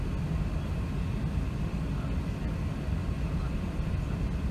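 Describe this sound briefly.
Steady low rumble of cabin noise inside an Airbus A380 on the ground before takeoff: engines and air conditioning at an even level, with no build-up in power.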